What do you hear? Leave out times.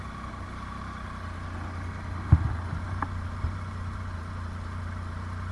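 Motorcycle on the move, engine and wind noise loud on a bike-mounted camera.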